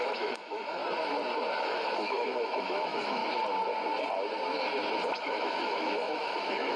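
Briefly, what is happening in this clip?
Afrikaans speech from a shortwave AM broadcast, played through a Sony ICF-2001D receiver's speaker. The voice sounds thin and narrow under a steady hiss of static.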